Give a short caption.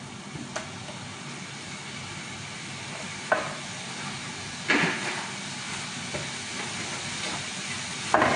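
Plastic-gloved hands handling and rolling flatbread wraps.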